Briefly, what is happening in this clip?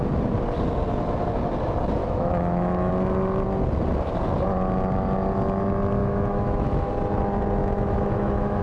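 Kawasaki Ninja H2's supercharged inline-four running at freeway speed, heard from the rider's seat over heavy wind rush. The engine note holds steady.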